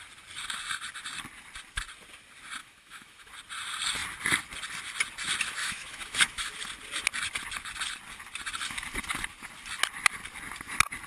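Water rushing and splashing past the hull of a wooden GP14 sailing dinghy under way in choppy sea, a steady hiss broken by irregular sharp knocks and clicks from the boat's fittings and rigging.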